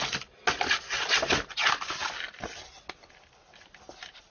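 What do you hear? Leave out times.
Crinkling of a clear plastic bag holding the kit's rubber tyres and rustling of the paper instruction sheet as it is handled and turned.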